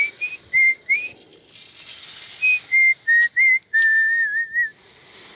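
A woman whistling a short tune through pursed lips: a string of brief clear notes near the same pitch, some sliding upward, ending in one longer wavering note about four seconds in.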